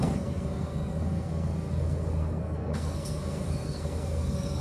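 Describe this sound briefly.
City bus under way, heard from inside the passenger cabin.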